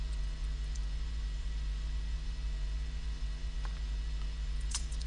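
Steady low electrical hum with a single sharp click about five seconds in, the click of a computer mouse button.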